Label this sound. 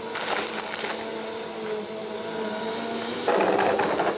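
vacuum cleaner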